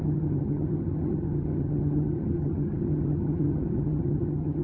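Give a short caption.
Steady cabin noise of a Boeing 737-800 in flight, heard from a window seat over the wing: the CFM56-7B turbofans and the airflow past the fuselage make an even, deep rush with a steady hum.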